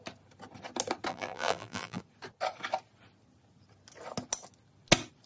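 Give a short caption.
Plastic bags and cardboard packaging handled while unboxing a soldering station: irregular crinkling and rustling of plastic wrap, with sharp clicks and knocks as parts and box flaps are moved.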